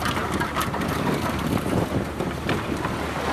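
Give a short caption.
A small boat under way through floodwater: a steady low motor hum.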